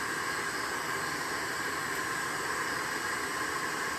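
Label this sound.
miter saw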